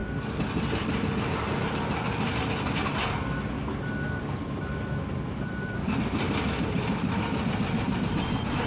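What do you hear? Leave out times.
Diesel engines of demolition excavators running steadily.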